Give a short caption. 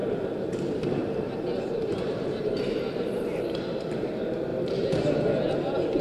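Basketball bouncing on a wooden court, with scattered knocks and indistinct shouted voices that echo in a large sports hall.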